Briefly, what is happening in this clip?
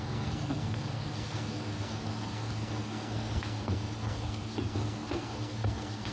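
Sliced onions sizzling in hot oil in a wok, stirred with a spatula that clicks and scrapes against the pan now and then.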